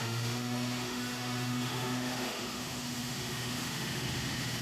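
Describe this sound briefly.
Stand-on zero-turn lawn mower (Wright) engine running steadily while mowing.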